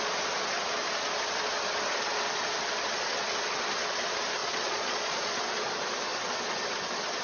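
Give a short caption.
Kubota ER470 four-row combine harvester running steadily, its engine and machinery giving a loud, even noise with a faint steady hum.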